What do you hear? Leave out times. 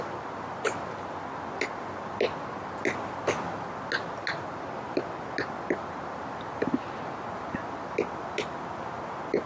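Female pileated woodpecker chipping at a dead tree with her bill.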